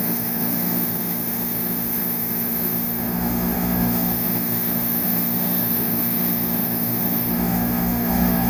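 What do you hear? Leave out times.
Bench grinder running with a wire wheel brushing an engine valve held against it. A steady motor hum sits under the hiss of the wire bristles.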